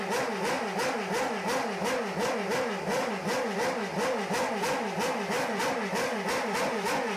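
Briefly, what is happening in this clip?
A Mercedes Formula 1 car's V8 engine is being warmed up in the garage.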